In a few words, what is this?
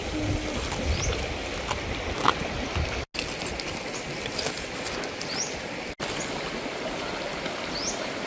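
banana leaf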